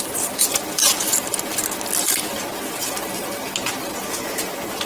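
Clear adhesive tape being peeled off a stack of thin wooden case panels, faint crackling with a few light clicks as the panels are handled.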